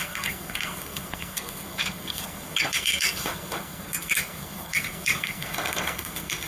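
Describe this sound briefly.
Small screwdriver and extruder parts clicking and tapping faintly and irregularly as a screw is driven in to fix the fan scoop onto a 3D printer's extruder.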